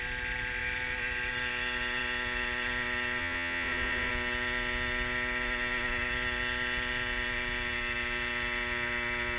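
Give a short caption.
Fantic TI sports moped's small two-stroke single running under way.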